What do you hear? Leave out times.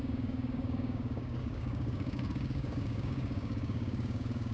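ATV engine running steadily while riding, its pitch shifting a little with the throttle. A few short rushes of noise cut across it.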